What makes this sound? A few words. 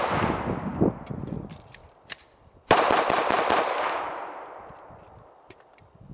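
pistol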